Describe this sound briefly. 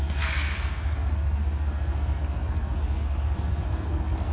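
Union Pacific diesel freight locomotives and cars passing close by with a loud, steady low rumble. Short bursts of high wheel squeal break in several times.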